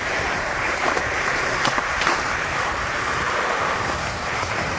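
Skateboard wheels rolling over concrete, a steady rough rolling noise heard up close, with a few light clicks scattered through it.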